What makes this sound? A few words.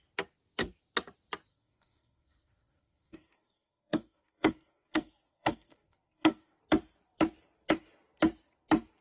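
bamboo chopping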